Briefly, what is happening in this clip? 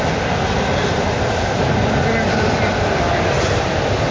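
Steady background hubbub of a busy indoor market hall: a low, even rumble with indistinct voices in it.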